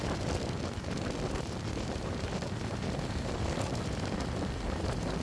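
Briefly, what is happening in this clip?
Steady rush of wind on the microphone over the running noise of an Indian Railways passenger train travelling at speed, heard from a camera held out beside the moving coach.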